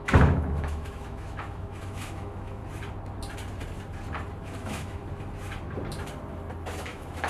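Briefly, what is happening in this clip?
Doors and cupboard drawers being opened and shut.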